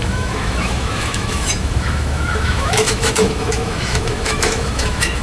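A few sharp knocks of a cleaver chopping into a boiled goat head on a wooden board, the loudest about three and a half seconds in.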